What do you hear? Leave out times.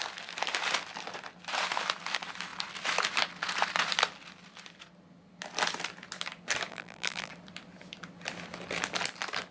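Plastic snack packets of crunchy noodle snack crinkling as hands pick them up, shuffle and lay them down, in irregular bursts with short pauses between.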